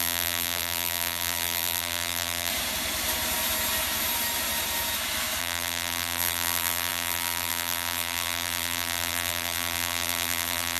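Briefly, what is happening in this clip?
Vertical band sawmill running steadily as its blade rips a mahogany log lengthwise into slabs. It gives a continuous low throb and a steady whine that do not let up.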